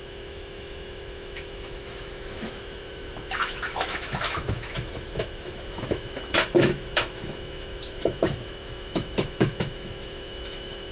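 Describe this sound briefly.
A steady electrical hum with a few thin high whining tones.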